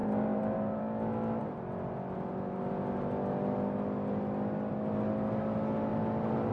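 BMW 330i's two-litre turbocharged four-cylinder engine at full acceleration, heard from inside the cabin. Its note climbs steadily, dips at an upshift about one and a half seconds in, then climbs again, over steady road and wind noise.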